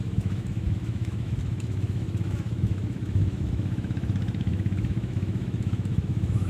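An engine running steadily at an even low pitch, with a fine regular throb.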